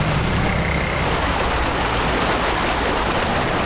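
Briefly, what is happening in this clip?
Waves washing on the shore and wind on the microphone, with a low engine drone from passing ships.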